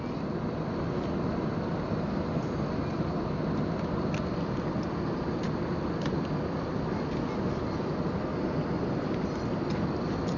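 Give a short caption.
Steady roar inside the passenger cabin of an Airbus A319-111 in cruise flight: engine and airflow noise from its CFM56-5B engines. Faint crackles of paper and card being handled come now and then over it.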